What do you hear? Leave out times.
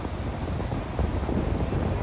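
Large waterfall rushing over its brink, a steady, dense noise of falling water heavy in the low end.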